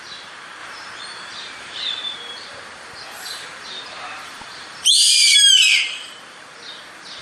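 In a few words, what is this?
caracara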